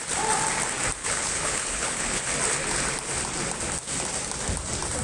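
Audience applauding: dense, steady clapping from many spectators.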